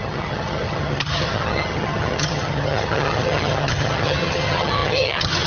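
Volleyball rally: four sharp hand-on-ball hits one to two seconds apart, over a steady crowd murmur.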